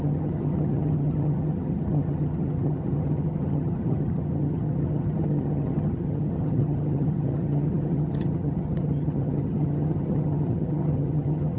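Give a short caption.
Steady cabin roar of an Airbus A321-212 in flight, its CFM56 engines and the airflow heard from inside the cabin, with a steady hum held under the roar. A couple of faint clicks come through.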